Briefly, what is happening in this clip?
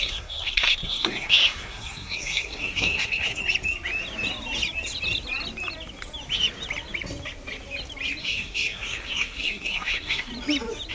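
A brood of chicks and ducklings peeping, a continuous stream of rapid, high-pitched peeps with a few louder calls now and then.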